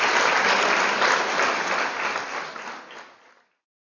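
Audience applauding, fading out to silence about three and a half seconds in.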